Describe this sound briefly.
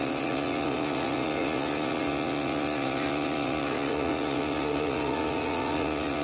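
Portable electric air compressor running with a steady hum, under the hiss of a gravity-feed spray gun spraying paint.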